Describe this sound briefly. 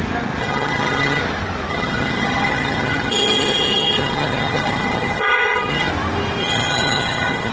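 Busy street traffic in a jam, with a steady hubbub of engines and people's voices, and vehicle horns honking.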